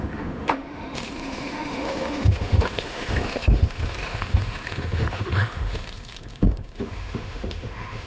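Water running from a push-button cast-iron street fountain onto a metal drain grate. A click comes about half a second in as the button is pressed, with a brief hum in the pipe, then a steady rush of water. A few low thumps are heard along the way.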